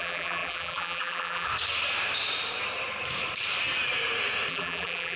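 Volleyball play in a gymnasium: a few sharp smacks echoing through the hall, the loudest about a second in, over a steady background of hall noise.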